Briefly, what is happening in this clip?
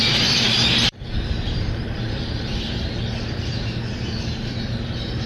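Caged parrots, ringneck parakeets and lovebirds, chirping and squawking in short sharp bursts.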